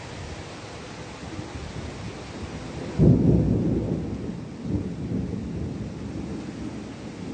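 Heavy downpour hissing steadily, with a sudden loud clap of thunder a little after three seconds in that rumbles on and fades over the next couple of seconds.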